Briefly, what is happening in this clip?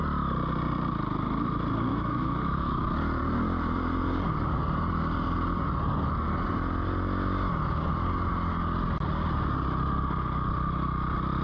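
Dirt bike engine running while riding a trail, its pitch rising and falling continuously as the throttle is worked.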